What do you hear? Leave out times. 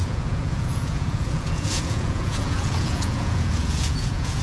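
Steady low rumble of street traffic.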